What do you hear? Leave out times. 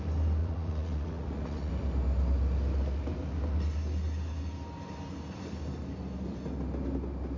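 Diesel-hauled freight train moving past, with a steady low rumble and wheels squealing at times in high thin tones.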